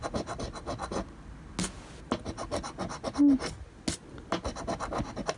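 A metal coin scraping the latex coating off a paper scratch card in quick back-and-forth strokes for about a second and a half, followed by a few separate sharp clicks and scrapes.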